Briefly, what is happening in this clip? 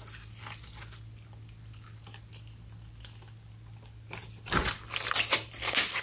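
A large mass of glossy slime with foam beads being squeezed and stretched by hand, giving sticky squelches and crackly pops in irregular clusters.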